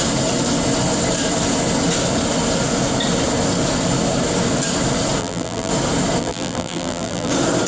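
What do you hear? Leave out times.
Steady roar of a restaurant kitchen's wok burners and extraction hood, with scattered clanks of metal utensils against steel woks and pans.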